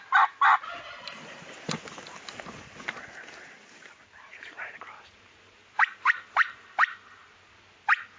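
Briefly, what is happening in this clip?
Turkey yelping.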